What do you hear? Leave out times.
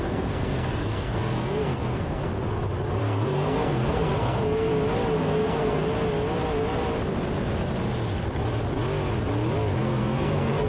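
Dirt late model race car's V8 engine heard from inside the cockpit.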